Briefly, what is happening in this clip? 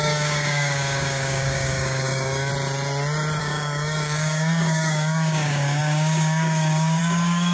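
Two-stroke chainsaw running at high revs and cutting into a log, its pitch wavering under load as the cut is worked.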